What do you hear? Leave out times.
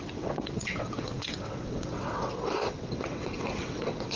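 Close-up chewing of crispy chopped pork sisig.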